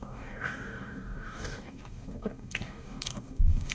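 Sips of coffee from a ceramic mug, small slurping, mouth and swallowing sounds with faint clicks. A short, loud low thump near the end as the mug is set down on the desk.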